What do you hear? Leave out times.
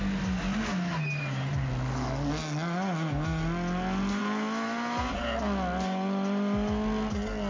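Rally car engines revving hard, the pitch climbing under acceleration and dropping at gear changes and braking, with a few jumps from one car to the next.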